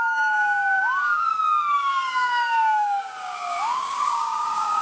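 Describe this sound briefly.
Fire department emergency vehicles' sirens wailing.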